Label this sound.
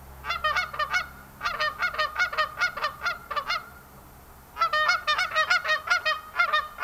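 goose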